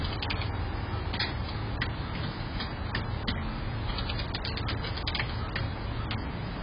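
Chickens pecking at feed around a metal feeder: irregular sharp taps and clicks, a few a second, over a steady background hiss.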